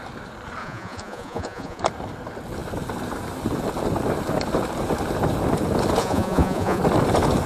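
Mountain bike running down a rough dirt singletrack: tyre noise on the dirt and the bike rattling over the bumps. There are a few sharp clicks, the loudest about one and a half seconds in, and the rattle grows denser and louder from about two and a half seconds in.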